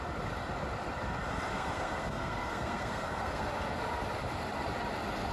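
Heavy snow-clearing machinery, front loaders and dump trucks, running together in a steady, even engine rumble.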